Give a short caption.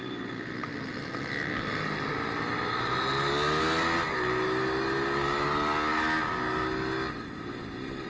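A 160cc pit motard's single-cylinder four-stroke engine racing, heard onboard. The revs climb in repeated rising sweeps and drop sharply several times as the rider shifts or rolls off for corners.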